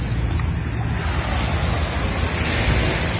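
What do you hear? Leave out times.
A steady, high-pitched chorus of insects at dusk, over a low steady rumble.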